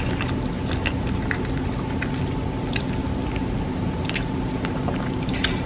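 A person chewing seafood-boil food close to the microphone, with scattered small wet clicks of the mouth over a steady low hum.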